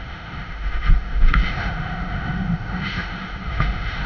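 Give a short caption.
Wind buffeting the kite landboarder's camera microphone while the board's wheels rumble over hard beach sand, with scattered knocks.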